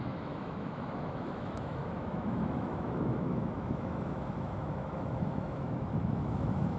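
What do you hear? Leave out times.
Boeing 777-300ER's twin GE90 turbofans at climb power after takeoff.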